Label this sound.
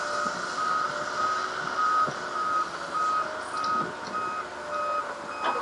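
backup alarm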